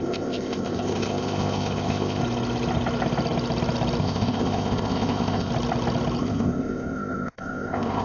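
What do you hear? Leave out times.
Four-thread overlock (serger) machine sewing over the raw edge of denim.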